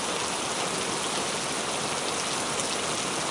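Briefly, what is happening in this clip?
Steady rain falling.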